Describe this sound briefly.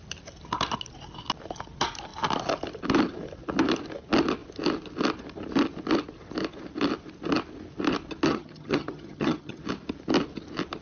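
Dry Turkestan white clay bitten and chewed close to the microphone.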